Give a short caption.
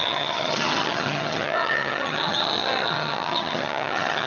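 Busy indoor volleyball hall: many voices of players and spectators calling and shouting, with sharp smacks of volleyballs being hit and bouncing, and short high squeaks of sneakers on the court floor, all echoing in a large room.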